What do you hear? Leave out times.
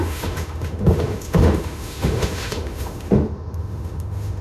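A large cardboard box holding a reel lawn mower being handled and shifted: several separate knocks and scuffs.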